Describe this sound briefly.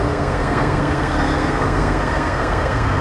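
Heavy trucks driving slowly past, their engines running steadily.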